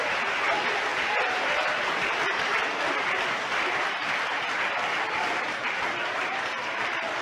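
A church congregation applauding: dense, steady clapping from many hands, easing off a little near the end.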